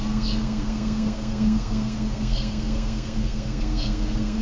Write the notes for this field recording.
summer afternoon, very hot and dry